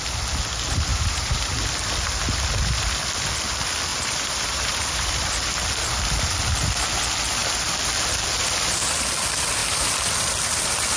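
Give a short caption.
Many vertical water jets of a plaza fountain falling back onto wet paving: a steady splashing hiss like heavy rain that slowly grows louder.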